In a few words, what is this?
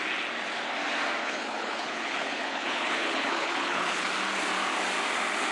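race car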